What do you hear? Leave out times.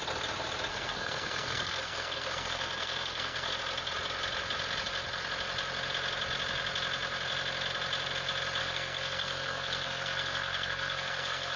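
Case IH Farmall 40B compact tractor's diesel engine idling steadily.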